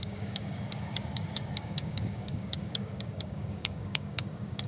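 A rapid, slightly irregular series of sharp high-pitched ticks, about three to four a second, over a steady low hum.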